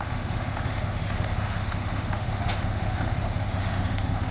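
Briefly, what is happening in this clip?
Truck engines running steadily at low speed while a pickup slowly backs a loaded dump trailer, with a few faint clicks.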